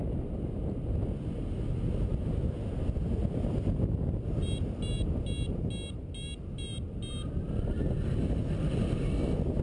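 Wind rushing over the camera microphone in paraglider flight. Through the middle, a flight variometer beeps in a quick series of short high tones, about three or four a second, the sign of the glider climbing in lift.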